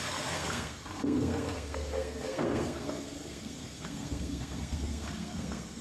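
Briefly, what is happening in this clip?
Washing up at a kitchen sink: water splashing, and a plastic colander and basin knocking against the sink.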